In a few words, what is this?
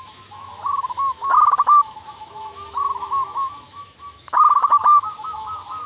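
zebra dove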